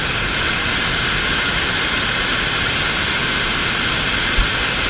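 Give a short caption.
Steady rushing of the Cuyahoga River's Big Falls, a low-water waterfall spilling over a rock ledge.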